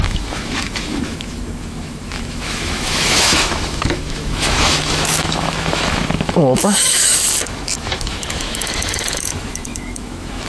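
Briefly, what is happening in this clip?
Scattered rustling and light knocks of an angler handling his rod and tackle in a gusty outdoor breeze.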